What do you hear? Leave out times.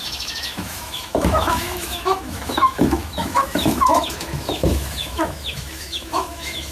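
Chickens clucking repeatedly with short, high, falling calls, over a few knocks of a wooden spoon stirring leaves in a metal cooking pot.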